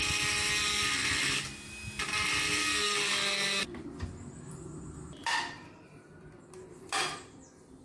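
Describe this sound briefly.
Dremel 4000 rotary tool spinning an orange grinding stone against the rusty metal clock case, a high whine that swells and eases in bouts as the stone bears on the metal, grinding off rust.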